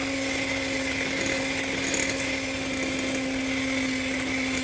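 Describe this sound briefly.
Electric hand mixer running steadily at one speed, its beaters whisking flour into a wet egg batter in a glass bowl.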